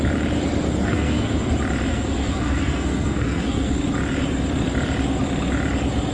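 Frogs calling at night, a short call repeating about every three-quarters of a second and stopping near the end, over a steady low hum.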